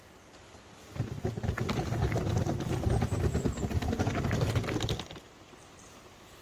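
Hard-shell suitcase wheels rattling over cobblestones, a dense clatter that starts about a second in and stops suddenly about four seconds later.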